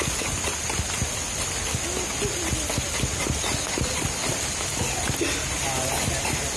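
Irregular light knocks and scrapes, several a second, from hands working white arrowroot pulp on a banana leaf, over a steady faint high-pitched hiss.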